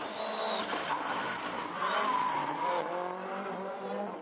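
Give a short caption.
Rally car engine at full throttle, its pitch climbing again and again and dropping away between, as it shifts up, lifts and accelerates through the stage. The sound cuts off suddenly a few times.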